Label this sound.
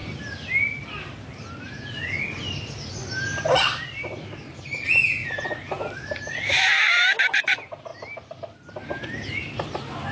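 bird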